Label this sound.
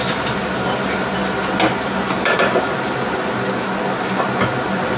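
frying pan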